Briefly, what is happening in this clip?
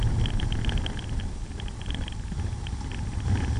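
Motorcycle engine running at a steady cruising speed, heard from on the bike over steady road and wind noise.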